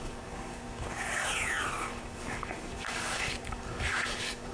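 Hands rubbing blue masking tape flat onto a plastic build plate: faint swishing of palms sliding over the tape, with one sharp tap about three seconds in.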